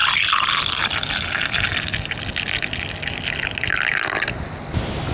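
Brewed filter coffee poured from a glass server into a ceramic mug: a splashing stream that starts loud and tapers off, with a second short burst of pouring about three and a half seconds in.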